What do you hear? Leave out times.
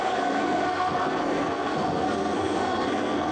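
Toronto Scarborough RT ICTS car running along the line, heard from inside the car. The steady running noise carries a whine of several held tones from its linear induction motor drive, with a few faint clicks from the wheels on the track.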